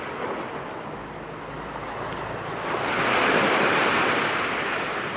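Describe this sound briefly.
Small sea waves washing onto a pebble beach.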